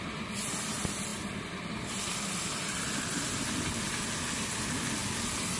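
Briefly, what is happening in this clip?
After a brief silence, a steak sizzles in a hot frying pan on a gas canister camping stove as it is laid into the pan.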